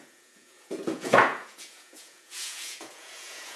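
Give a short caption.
A wooden Warre hive quilt box being set onto the hive boxes and worked into place by hand: a few wooden knocks.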